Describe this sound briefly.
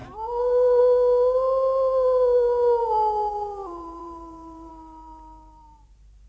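A wolf howling.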